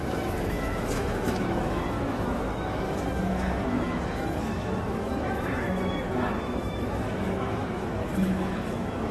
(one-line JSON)
{"title": "Skindergade, København, Denmark - Workers in side street", "date": "2017-07-22 12:27:00", "description": "Workers packing up a scaffold. Street violin band in the background from nearby shopping street. Pedestrians and cyclists. Swift calls. At the beginning, there are sounds from a commercial demonstration\nOuvriers rangeant un échauffaudage. Groupe de rue (violon) de la rue commercante voisine. Piétons et cyclistes. Cris de martinets. Au début, on peut entendre une manifestation à but commercial", "latitude": "55.68", "longitude": "12.58", "altitude": "6", "timezone": "Europe/Copenhagen"}